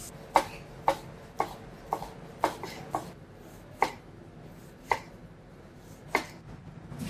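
Chef's knife cutting on a wooden chopping board, chopping herbs and slicing a radish into rounds: nine sharp knocks of the blade on the board, irregularly spaced about half a second to a second apart.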